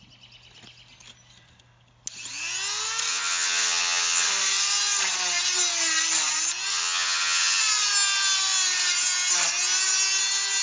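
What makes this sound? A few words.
rotary tool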